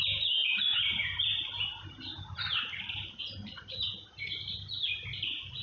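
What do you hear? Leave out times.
Small birds chirping busily: a rapid, overlapping run of short high chirps that keeps going, over a faint low steady rumble.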